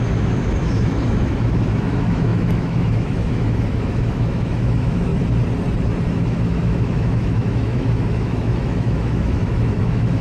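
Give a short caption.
A train of NJ Transit double-deck multilevel coaches rolling past close by, with a steady low rumble of wheels on rail.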